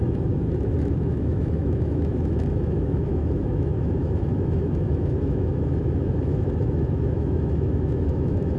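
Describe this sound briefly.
Cabin noise of an Airbus A319 climbing after takeoff: the jet engines and the air rushing past the fuselage make a loud, steady, low rumble that does not change.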